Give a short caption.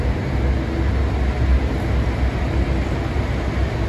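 Transperth C-series electric multiple-unit train (Alstom) moving along the platform, with a steady low rumble of wheels on rails and running gear as its cars pass.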